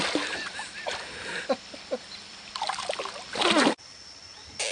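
A fish splashing and thrashing at the surface of the river as it is released and swims off, with water sloshing. A brief loud burst comes just before the sound cuts off abruptly about four seconds in.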